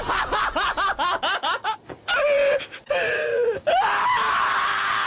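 Shiba Inu screaming while restrained: a fast string of shrill yelping squeals, then two drawn-out wails. About four seconds in, a different long, steady, high cry takes over.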